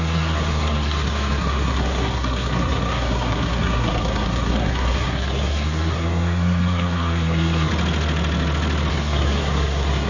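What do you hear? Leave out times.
Rayco RG50 stump grinder running hard as its cutter wheel grinds a pine stump into chips. The engine noise is loud and steady, and its pitch wavers up and down a little as the wheel bites.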